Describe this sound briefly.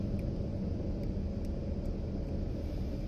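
Automatic car wash air dryer blowers running, a steady rumble and whir heard from inside the closed car during the drying stage.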